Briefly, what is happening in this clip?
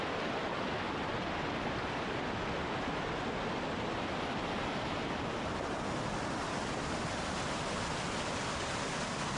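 River water rushing over flat rock ledges and small cascades, heard close to the water: a steady, full rush of water.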